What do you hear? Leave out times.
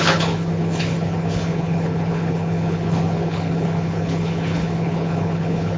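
A steady low hum with a few light clicks and knocks of kitchen handling.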